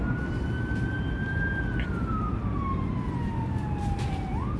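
An emergency vehicle siren wailing: one tone that climbs slowly, falls slowly over about three seconds, then sweeps quickly back up near the end, over a steady low rumble.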